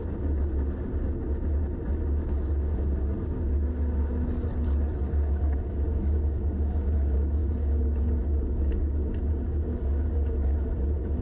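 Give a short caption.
Wind buffeting the microphone of a camera on a bicycle going downhill: a steady, loud, low rumble.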